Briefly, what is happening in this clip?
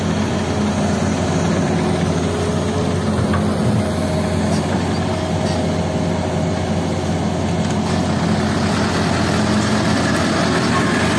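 Heavy diesel engines running steadily: a Hitachi hydraulic excavator at work loading gravel and a dump truck idling.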